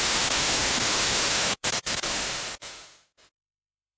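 Television static: an even white-noise hiss, broken by a couple of brief dropouts about two seconds in and cutting off about three seconds in.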